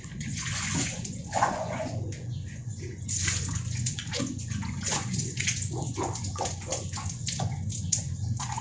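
Water splashing and dripping as a man rinses soap lather off his face with handfuls of water, a run of irregular splashes.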